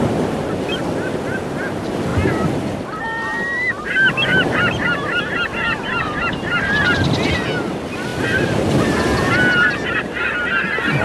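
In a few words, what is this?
bird flock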